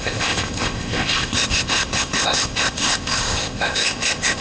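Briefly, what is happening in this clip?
Metal spade blade scraping and chopping into dry, sandy soil in rapid repeated strokes.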